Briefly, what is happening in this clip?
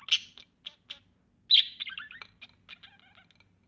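Male budgerigar warbling and chattering at its own reflection in a hand mirror.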